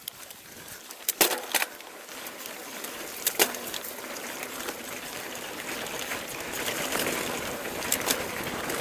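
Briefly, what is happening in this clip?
Mountain bike rolling over a sandy dirt trail.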